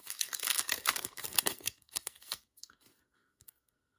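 Foil wrapper of an Upper Deck hockey card pack crinkling and tearing as it is pulled open by hand, a dense crackle that thins out and stops about two and a half seconds in.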